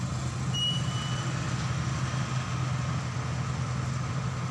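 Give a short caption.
Slow uphill traffic: a laden cargo truck's diesel engine running steadily under load, growing louder as it climbs nearer.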